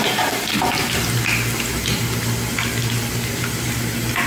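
Mutton kola urundai meatballs frying slowly in oil on low heat: scattered soft pops and crackles from the oil over a low steady hum.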